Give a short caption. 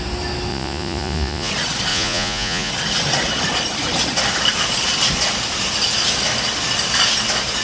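Steady machine hum with one held tone from the K+H inline carbonation skid.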